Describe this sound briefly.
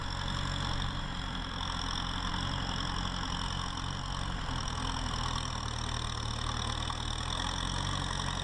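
Kubota M6040SU tractor's diesel engine running steadily while the tractor works a blade through dry, cloddy soil.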